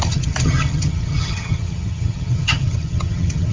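Scattered light clicks and knocks, about a dozen spread irregularly, over a low steady rumble.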